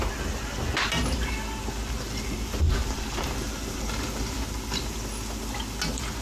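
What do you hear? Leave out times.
Pholourie fritters deep-frying in a pot of oil, a faint steady sizzle, with scattered clicks and knocks as a plastic spoon turns them against the metal pot.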